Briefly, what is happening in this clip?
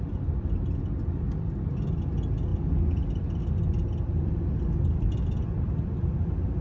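Steady low rumble of a vehicle driving at road speed, heard from inside the cabin: engine and tyre noise.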